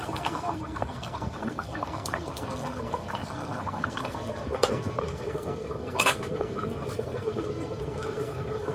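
A metal spoon clinking and scraping against a cooking pot of curry, in scattered clicks, with a sharper clank about five and a half seconds in.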